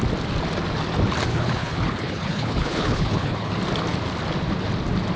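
Outboard-powered center-console boat running at speed through choppy water: a steady low engine drone under the hiss of spray and waves, with wind buffeting the microphone.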